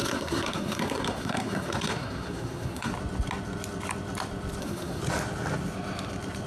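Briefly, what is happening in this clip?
Clicks and taps of a Nokia N73 mobile phone's plastic casing being handled and reassembled.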